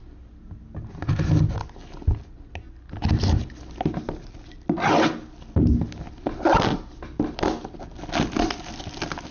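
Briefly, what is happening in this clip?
Gloved hands handling trading cards in hard plastic cases and a shrink-wrapped cardboard card box: irregular clicks and knocks, with stretches of rubbing and rustling in between.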